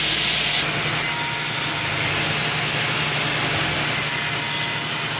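Small angle grinder cutting off the tack welds that hold a steel exhaust header to its jig. It starts with a harsh, hissing grind that eases off about a second in, and then the grinder runs on steadily.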